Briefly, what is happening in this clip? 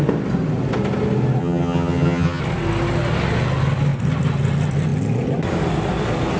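Race car engines running at low speed as the cars pull slowly through the paddock.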